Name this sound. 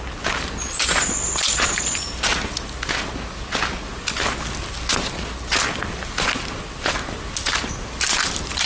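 footsteps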